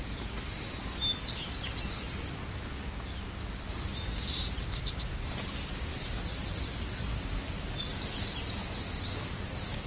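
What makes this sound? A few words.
bird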